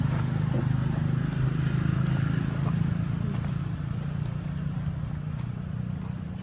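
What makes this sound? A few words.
vehicle engine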